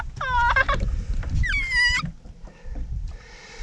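A child's high-pitched squeals, three short ones in the first two seconds, each gliding down in pitch, over a low rumble of wind on the microphone.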